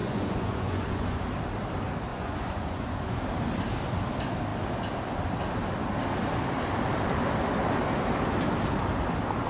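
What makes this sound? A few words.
ambient noise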